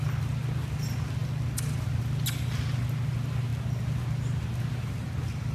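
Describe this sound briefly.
Soft hoofbeats of an Arabian gelding jogging on arena sand, with a few faint clicks, over a steady low hum.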